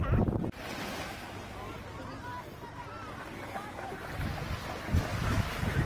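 Beach ambience of small lake waves washing on the shore, with a gust of wind on the microphone at the start and faint distant voices.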